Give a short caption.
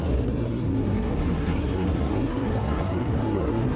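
Aprilia RSV4 V4 engine at speed, heard from the rider's position, its pitch rising and falling with the throttle and dropping at several gear changes. A heavy rush of wind noise sits over it.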